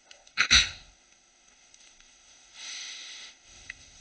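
A person's short, sudden vocal sound close to the microphone, like a hiccup, about half a second in, followed about two seconds later by a softer breath.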